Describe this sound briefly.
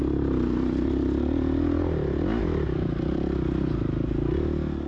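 Gas Gas EX250F four-stroke single-cylinder dirt bike engine, heard up close from the moving bike, ridden hard with the revs rising and falling through throttle and gear changes.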